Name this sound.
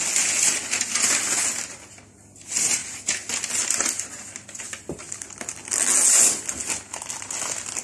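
plastic packaging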